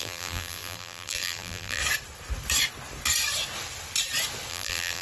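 Metal spatula scraping and turning vegetables and Chinese sausage in a wok over a steady sizzle, with regular strokes a little more than once a second. This is stir-frying with the sauce just added, working it through the food.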